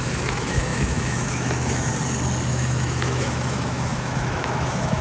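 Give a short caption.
Bicycle rolling along an asphalt path: a steady low hum from the tyres on the pavement, with a few faint ticks.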